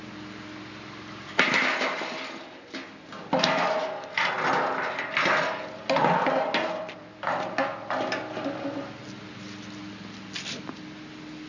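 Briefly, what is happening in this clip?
A steady low engine hum.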